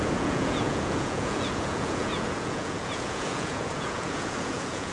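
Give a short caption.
Ocean surf: waves rushing in, in two long swells.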